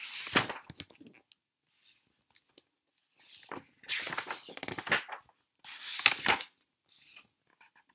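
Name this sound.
handling noise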